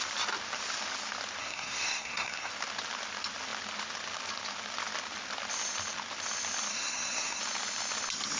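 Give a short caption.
Steady rain patter with light handling knocks.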